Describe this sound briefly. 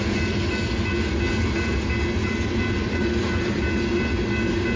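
A Union Pacific freight train rolling past at close range.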